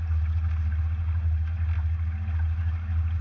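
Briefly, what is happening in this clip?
Motorboat underway: a steady, loud low rumble of engine and wind over the bow, with water rushing past the hull.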